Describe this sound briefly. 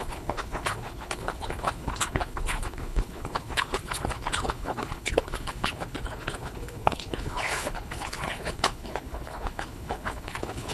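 Close-miked eating sounds. Cup noodles are eaten with chopsticks in a few loud bursts.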